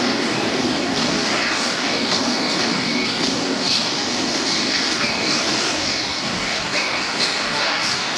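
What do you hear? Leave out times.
Steel wire hanger PE powder coating machine running: a steady, dense metallic clatter with a hiss as coated wire hangers are carried along the conveyor and drop onto the pile.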